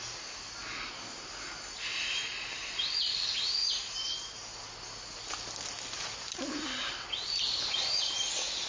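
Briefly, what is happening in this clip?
Birds calling in pairs of short up-and-down chirps over quiet outdoor background.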